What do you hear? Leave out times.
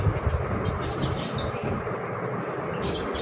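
Birds chirping over and over in the background over a steady hiss.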